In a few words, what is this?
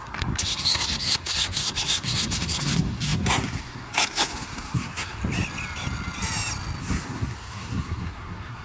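RC car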